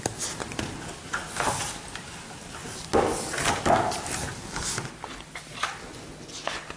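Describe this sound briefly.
Hardcover picture book being handled on a wooden table: covers and pages opened and turned.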